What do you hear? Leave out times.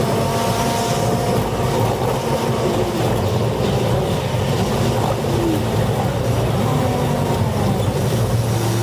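Commuter bus engine and road noise heard from inside the cabin, sped up, while the bus moves through traffic.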